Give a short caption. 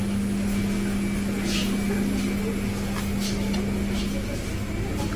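Large-store ambience: a steady low hum, with a shopping cart rolling over a concrete floor and a few faint ticks and distant voices.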